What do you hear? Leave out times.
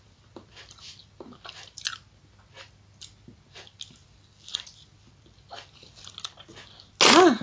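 Soft wet mouth sounds of chewing avocado: scattered small clicks and smacks.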